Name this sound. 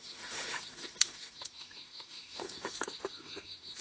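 animal call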